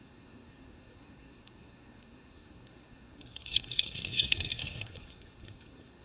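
Heard underwater: about midway, a burst of gravel clattering and crackling lasting about a second and a half, over a low rumble. It comes from a coho salmon's body and tail thrashing against the streambed gravel, typical of spawning activity on the redd.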